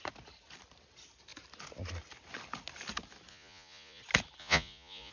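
Rustling and crackling of dry leaf litter and twigs while mushrooms are picked off a log by hand, with two sharp snaps close together about four and a half seconds in.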